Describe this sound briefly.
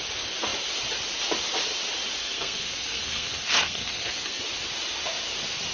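Steady high hiss of forest background.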